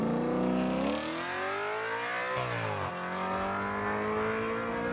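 Audi RS5 B8's 4.2-litre V8 accelerating through a valved Fi Exhaust system, its pitch climbing steadily. About two and a half seconds in the pitch breaks and falls, then climbs again more slowly.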